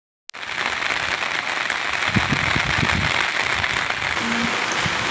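Steady rushing hiss of water that starts abruptly with a click under half a second in, with a few low thumps around the middle.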